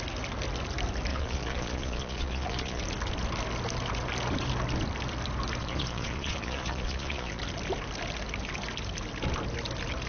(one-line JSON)
{"title": "Fountain, Nova Gorica, Slovenia - Fountain near the municipality building", "date": "2017-06-06 16:30:00", "description": "The sound of the water from the fountain near the municipality building in Nova Gorica.", "latitude": "45.96", "longitude": "13.65", "altitude": "99", "timezone": "GMT+1"}